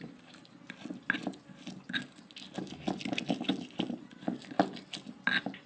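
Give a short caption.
Stone pestle grinding and pounding a thick, wet peanut-and-chili rujak paste in a stone mortar (cobek and ulekan).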